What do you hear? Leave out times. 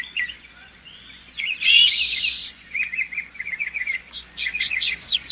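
Songbirds singing in a busy chorus of fast trills, chirps and repeated notes.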